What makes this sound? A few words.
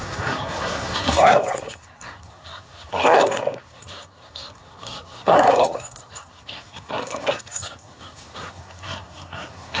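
dog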